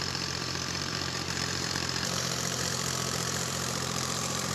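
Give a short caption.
Engine of wheat-harvesting farm machinery running steadily.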